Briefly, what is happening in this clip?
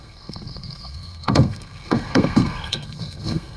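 A snagged branch pulled up on the fishing line, knocking against the canoe as it is hauled in by hand.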